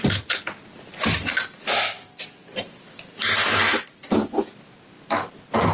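Hard plastic clicking and scraping as the snap-fitted top cover of a Roborock S50 robot vacuum is pried and worked loose by hand. There are irregular clicks and rubs, with a longer scrape about three and a half seconds in.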